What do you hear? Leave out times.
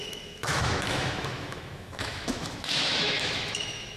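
Volleyball hits and bounces ringing in a large gym.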